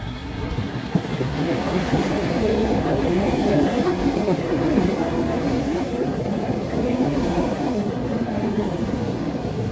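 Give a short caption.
ET2M electric commuter train arriving at a platform and slowing to a stop, its wheels running on the rails.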